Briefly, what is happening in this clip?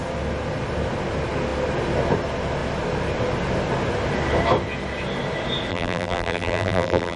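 Utsunomiya Light Rail HU300 tram running, heard from inside: a steady rumble of wheels on rail with a high whine and lower tones that slide up and down in pitch as the speed changes, and a few short knocks.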